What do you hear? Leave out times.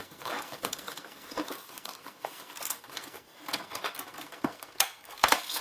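Cardboard box and plastic packaging handled by hand: scrapes, taps and clicks as the box is opened and a clear plastic tray slid out.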